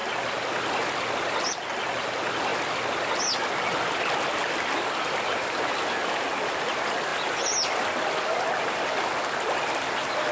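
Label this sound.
water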